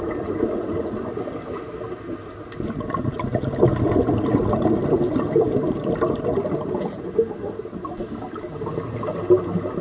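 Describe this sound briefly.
Scuba breathing heard underwater: long stretches of bubbling exhaust from the regulator as the diver exhales, alternating with shorter, quieter stretches of high hiss as he inhales, a slow breathing cycle of a few breaths.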